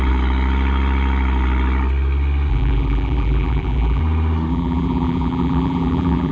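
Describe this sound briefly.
Audi RS3 8V's five-cylinder engine through its RS exhaust, both exhaust valves held open by an SST box, picked up close to the tailpipes.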